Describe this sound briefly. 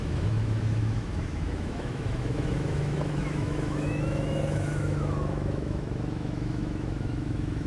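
A motor vehicle's engine running with a steady low drone.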